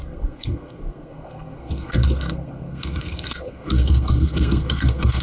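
Computer keyboard typing: faint, scattered keystrokes that come in a quicker run in the second half.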